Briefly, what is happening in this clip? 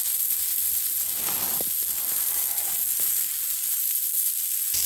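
A knife sawing through a crusty loaf of bread in a series of scraping strokes.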